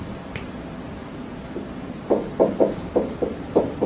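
A run of light, irregular knocks or taps, roughly three a second, starting about halfway through, over quiet room tone.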